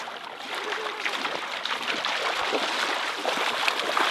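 Creek water splashing and sloshing around people standing in the stream, with a steady rush of water underneath and small splashes throughout.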